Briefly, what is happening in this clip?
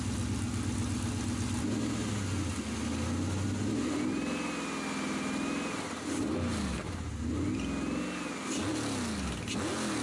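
A high-mileage (176,000 miles) 2000 Camaro 5.7-litre LS1 V8 running on a stand, idling.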